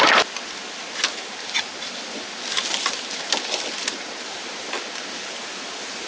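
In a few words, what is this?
bamboo poles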